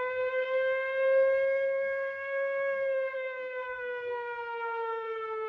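A siren wailing in one long, loud tone: it holds steady and then slowly falls in pitch through the second half.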